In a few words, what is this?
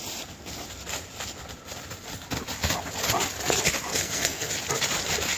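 footsteps on leaves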